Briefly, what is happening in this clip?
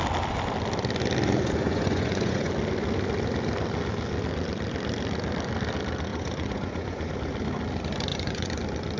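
A motorcycle engine running steadily under way, with wind rushing over the microphone.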